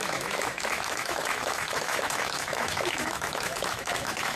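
Applause: many people clapping, a dense irregular patter of hand claps.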